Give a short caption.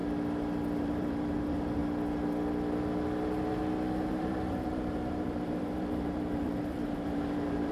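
Ducati Multistrada V4 Rally's 1158 cc V4 engine pulling hard in sixth gear at high motorway speed.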